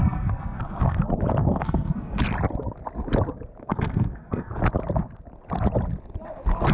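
Whitewater splashing and gurgling over a camera at the water's surface beside a capsized kayak, with a heavy low rumble and irregular sharp splashes, roughly one or two a second.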